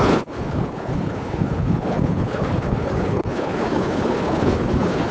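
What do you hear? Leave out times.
Ocean surf breaking and washing over a rocky, boulder-strewn shore, a steady rush of water with wind on the microphone.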